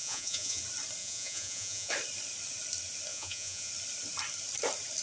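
Sliced onions sizzling quietly in oil in a pan: a steady high hiss, with a few light clicks and short scrapes.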